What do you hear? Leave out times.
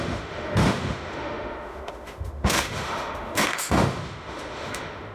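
Gunshots, a couple of dozen sharp cracks fired at irregular spacing, some much louder than others, each trailing off in a short echo.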